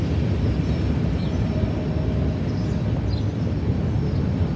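Low, steady rumble of a receding grain train's covered hopper cars rolling along the track, with a few short, faint bird chirps.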